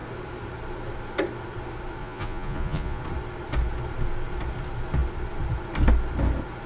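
Thin plastic RC wing pieces being handled and fitted together by hand: scattered light clicks and ticks, with dull low bumps against the workbench in the middle part.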